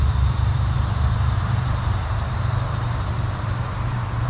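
A steady low mechanical hum under a constant hiss, unchanging throughout.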